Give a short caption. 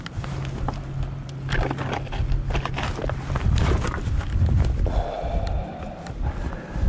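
Footsteps and scuffs on rock with irregular knocks, under a low rumble of wind buffeting the microphone, and a few short breathy vocal sounds.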